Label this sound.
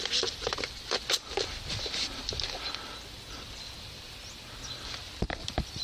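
airsoft rifle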